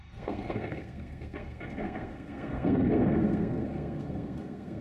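Thunderstorm: steady rain with a sudden clap of thunder about three seconds in that rumbles away over the following seconds.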